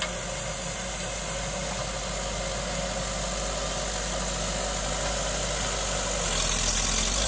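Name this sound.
backhoe loader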